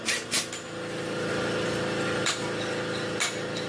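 Four sharp hammer blows on metal: two quick ones at the start, then two more spaced about a second apart. A steady mechanical hum comes in about a second in and runs under them.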